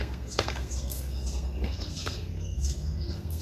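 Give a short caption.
Small birds chirping in short, scattered calls, over a steady low hum. A few sharp clicks of small metal hardware being handled on a wooden board come in between.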